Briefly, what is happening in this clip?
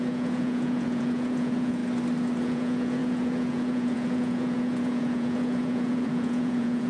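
Interior sound of a Wright Renown bus on a Volvo B10BLE chassis under way. Its rear-mounted horizontal six-cylinder diesel drones steadily over road noise, with a strong hum that sinks slightly in pitch as the bus holds its speed.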